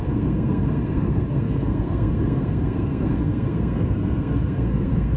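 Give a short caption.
Steady cabin noise inside a Boeing 737-800 on approach, heard from a window seat beside the wing: an even, deep rumble of airflow and its CFM56-7B jet engines, with a faint steady high hum above it.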